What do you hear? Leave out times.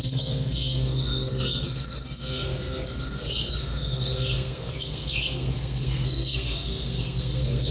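Songbirds chirping and trilling continuously in a chorus, with a faint steady low hum underneath.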